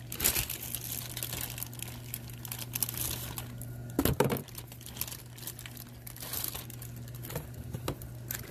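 Plastic packaging wrap crinkling and rustling as products are handled and set down in a cardboard box, with one louder thump about four seconds in.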